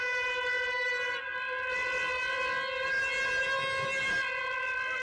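A loud horn-like tone held at one steady pitch without a break.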